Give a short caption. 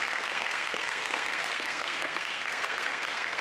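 A church congregation applauding: dense, steady clapping from many hands.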